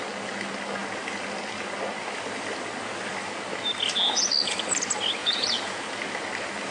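A bird chirping in a quick series of short calls about four to five and a half seconds in, over a steady outdoor hiss.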